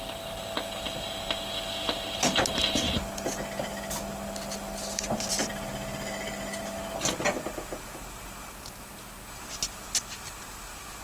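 Wurlitzer 1015 jukebox's record-changing mechanism cycling after a 78 rpm record finishes. A steady motor hum runs under clicks and clunks, the loudest about two and a half seconds in. The hum stops with a clunk about seven and a half seconds in, and a few faint ticks follow.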